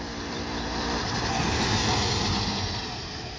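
Vintage Vespa VBB scooter with a two-stroke single-cylinder engine, towing a small trailer, driving past: the sound grows louder to a peak about halfway through, then fades as the scooter moves away.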